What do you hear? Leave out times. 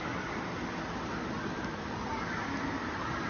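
Steady din of an indoor water park pool: water splashing and running, with indistinct voices of people playing in the pool, under a low constant hum.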